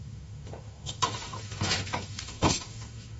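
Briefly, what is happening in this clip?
About half a dozen faint, sharp clicks and taps from handling a plastic electrical outlet and steel lineman's pliers.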